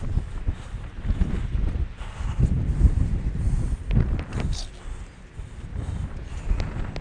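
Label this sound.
tennis serve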